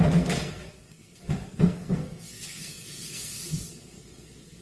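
Kitchen faucet running into a sink for about a second and a half, after a few knocks and clatter.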